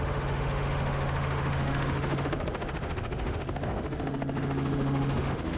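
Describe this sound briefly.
Robinson R44 Raven II helicopter running on the ground with its rotor turning: a steady six-cylinder piston engine drone under a rapid, even rotor beat.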